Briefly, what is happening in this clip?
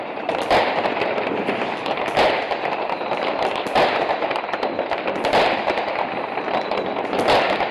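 Many fireworks and firecrackers going off at once all over a town.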